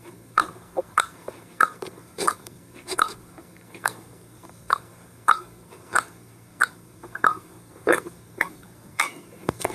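A string of short, sharp mouth clicks made by a child, about a dozen and a half at uneven spacing, roughly two a second.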